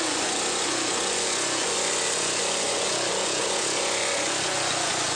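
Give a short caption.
Massey Ferguson lawn tractor's engine running loudly and steadily under load as the tractor churns through mud.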